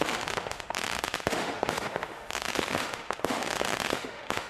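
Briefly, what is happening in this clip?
Lesli Crackle ten-shot consumer firework battery firing.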